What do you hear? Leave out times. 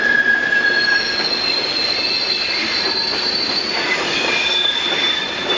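HO scale model freight cars rolling along the track.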